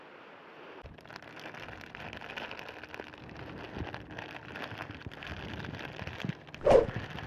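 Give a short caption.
Surf washing over rocks.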